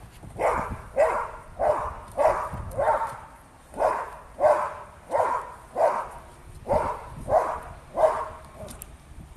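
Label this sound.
dog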